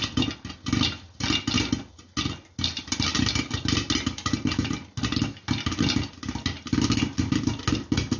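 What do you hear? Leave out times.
Popcorn kernels popping in hot oil in a pan covered with a glass lid.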